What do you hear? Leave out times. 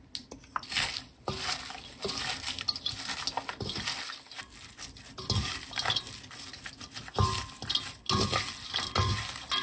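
Thick chili seasoning paste being stirred in a glass bowl, light scrapes and clicks.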